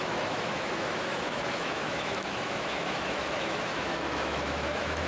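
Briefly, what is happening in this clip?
Steady rushing noise of pool water splashing as water polo players swim.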